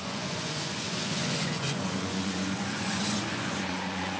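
A pack of six-cylinder stock cars racing around a short asphalt oval, many engines running together in a steady blend, with brief swells as cars pass about one and a half and two and a half seconds in.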